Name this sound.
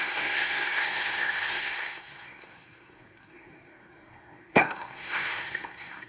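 liquid pouring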